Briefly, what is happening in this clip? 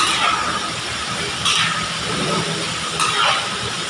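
Chicken pieces frying in oil in a wide metal pan with a steady sizzle, while a metal utensil stirring them scrapes and clinks against the pan several times at irregular moments.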